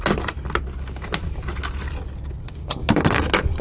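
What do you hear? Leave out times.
Thin clear plastic takeout salad container and lid being handled: scattered sharp clicks and crinkles of the plastic.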